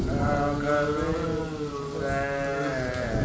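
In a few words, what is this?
voice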